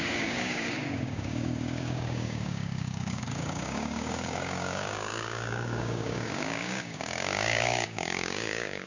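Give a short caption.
Quad bike (ATV) engines running and revving on a dirt race course, their pitch rising and falling with the throttle.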